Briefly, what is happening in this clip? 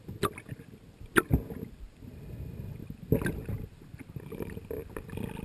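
Underwater recording from a spearfisher's camera.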